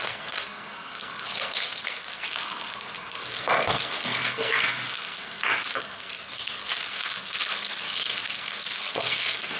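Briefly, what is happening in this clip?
Plastic shrink-wrap on an iPhone 3G box being pierced with a pen tip and torn and peeled off.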